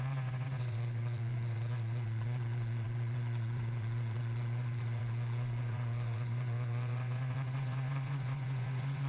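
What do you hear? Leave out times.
Honda Dax 70's small single-cylinder four-stroke engine heard on board while riding, holding a steady note.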